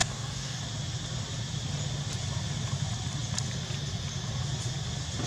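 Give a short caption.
Steady outdoor background noise: a constant low rumble under an even hiss, with a few sharp clicks.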